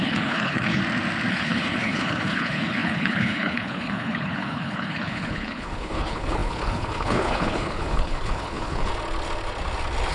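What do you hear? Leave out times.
Challenger MT775E rubber-track tractor's engine running as it pulls a working manure spreader, slowly fading as it moves away.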